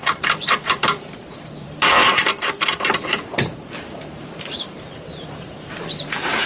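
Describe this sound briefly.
Quick clicks.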